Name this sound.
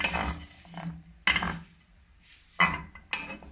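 wooden spoon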